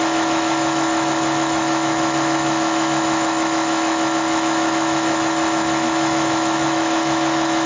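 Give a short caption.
Pressure washer running, its motor and pump giving a steady high hum while the wand sprays water onto a metal grate.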